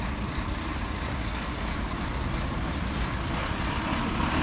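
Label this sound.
vehicle engine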